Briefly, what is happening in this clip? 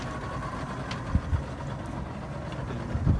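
Boat engine idling with a steady low hum.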